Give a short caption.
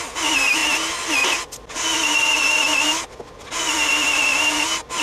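Cordless drill with a twist bit boring holes into hard, dry black walnut.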